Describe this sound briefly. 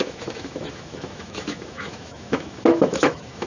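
Hands pressing and shaping Play-Doh on an aluminium baking sheet: scattered soft taps and rubbing.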